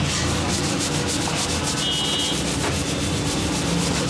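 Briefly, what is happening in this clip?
Hands massaging a head, fingers rubbing and scratching briskly through the hair over the scalp.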